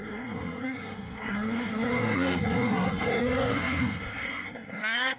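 Snowmobile engine revving up and down over and over as the sled ploughs through deep powder, loudest in the middle, with the revs cutting in and out near the end.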